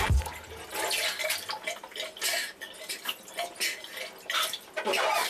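Water sloshing and dripping in a bathtub of ice water as a person moves in it, louder at the start and again near the end.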